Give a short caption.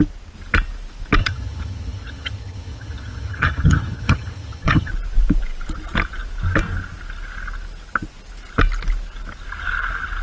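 Stand-up paddleboard on the water, heard from a camera on the board itself: paddle strokes and water lapping against the board, with many sharp, irregular knocks and taps through the board and a steady low rumble.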